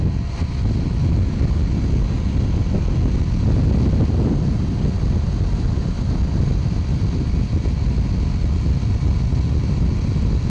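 Steady wind rush over the microphone and engine noise from a Honda fuel-injected motorcycle cruising at speed on an open road, with no gear changes or throttle changes.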